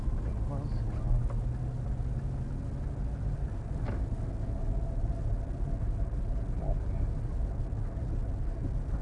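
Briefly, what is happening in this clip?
Car running at low speed, heard from inside the cabin: a steady low engine and road rumble, with a few light clicks and knocks.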